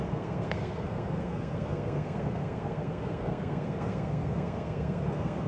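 A steady low rumble of room noise, even and unchanging, with no speech.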